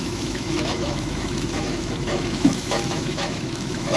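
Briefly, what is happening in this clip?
Hot oil in a large street-stall wok bubbling and sizzling steadily around a batch of deep-frying marinated pieces. A large metal slotted spoon stirs through the oil.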